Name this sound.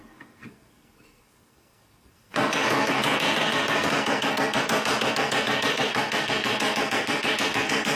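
hammer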